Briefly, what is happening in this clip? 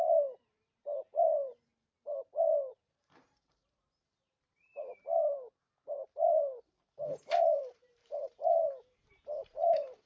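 Spotted dove cooing.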